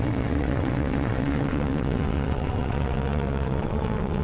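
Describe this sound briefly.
Honda Ruckus scooter engine running steadily at riding speed, mixed with wind and road noise.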